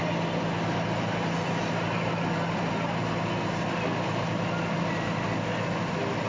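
Passenger boat's engine running steadily underway, heard from on board as a constant low drone.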